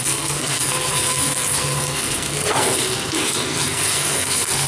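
Eggplant pieces in a thick yogurt-onion masala gravy sizzling steadily in a non-stick frying pan. A wooden spatula stirs and turns them, with faint ticks and a short scrape nearly three seconds in.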